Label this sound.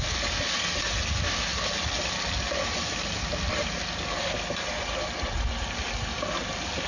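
frying food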